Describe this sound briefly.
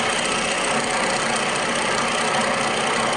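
Milling machine cutting a slot in metal flat bar with an end mill.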